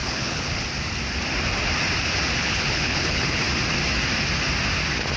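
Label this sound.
rain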